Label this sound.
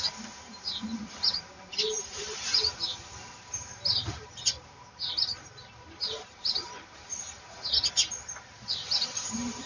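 bird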